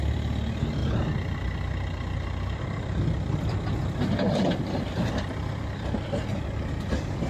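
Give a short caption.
JCB backhoe loader's diesel engine running and revving up as it works the hydraulics.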